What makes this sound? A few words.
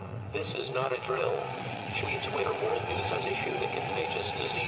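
alert tone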